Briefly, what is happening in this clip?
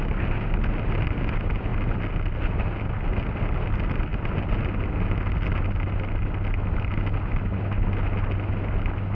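Motorcycle riding along at a steady speed.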